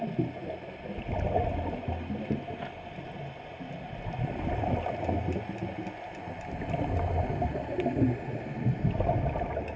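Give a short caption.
Muffled underwater sound of divers breathing through regulators.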